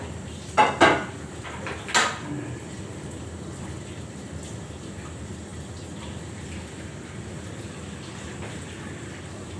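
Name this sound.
dishes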